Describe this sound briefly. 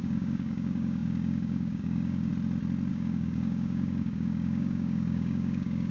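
2017 Honda CBR1000RR's inline-four engine idling steadily through an aftermarket M4 exhaust.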